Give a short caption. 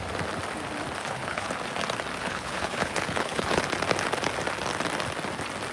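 Heavy rain falling steadily on an open umbrella overhead and on a wet brick patio, a dense, even spray of drops.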